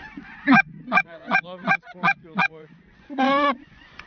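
Geese honking close by: a run of six short, sharp honks about three a second, then one longer honk near the end.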